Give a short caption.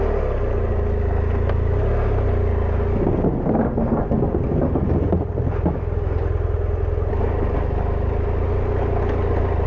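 Motorcycle engine running as the bike rides off over a rough track, its pitch rising and falling early on.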